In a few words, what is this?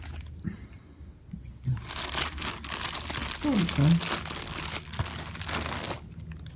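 plastic bag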